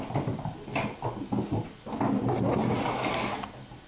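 Kittens' paws scampering and scrabbling on a bare wooden floor as they chase each other, with a thump as one leaps against the wall and shelf. Quick irregular patters and knocks, then a denser, louder scuffle about two seconds in that lasts over a second.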